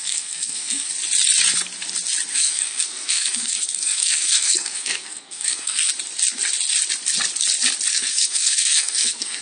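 Water hissing from a garden hose spray gun, spattering irregularly as a smooth fox terrier snaps at the jet. The spray cuts off near the end.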